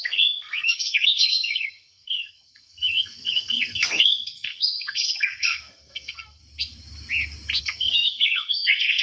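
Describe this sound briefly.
Several songbirds chirping and singing over one another: busy runs of short chirps, trills and whistled notes with only brief pauses.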